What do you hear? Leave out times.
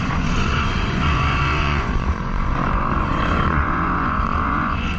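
Motocross dirt bike engine revving hard and backing off again and again as it is raced, its pitch rising and falling with each burst of throttle.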